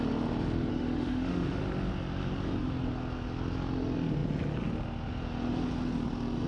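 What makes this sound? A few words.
motorcycle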